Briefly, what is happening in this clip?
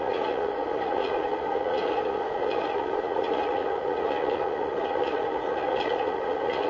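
A steady mechanical running sound, a whine made of several held tones.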